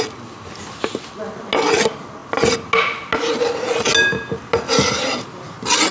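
Chef's knife blade scraping chopped green onions across a wooden cutting board into a glass bowl, in irregular short rasping strokes, with a sharp knock about two and a half seconds in.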